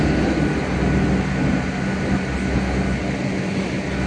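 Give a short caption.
Heavy construction machinery's diesel engine running with a steady low drone.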